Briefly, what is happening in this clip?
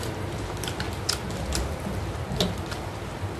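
Fingers mashing rice and dal on a steel plate and crushing pieces of fried papad into it, giving scattered small crackles and clicks.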